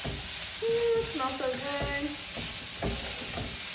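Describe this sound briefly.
Vegetables and garlic sizzling in oil in a very hot wok, a steady hiss, while a wooden spatula stirs them with occasional scrapes and knocks against the pan.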